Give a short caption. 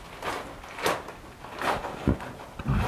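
Footsteps scuffing and crunching on a gravelly rock floor.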